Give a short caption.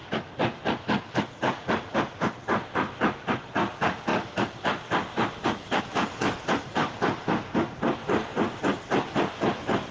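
BR Standard Class 7 'Britannia' two-cylinder steam locomotive No. 70013 working under steam.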